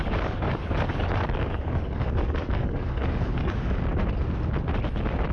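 Steady wind buffeting the microphone over the rumble of a car driving at road speed.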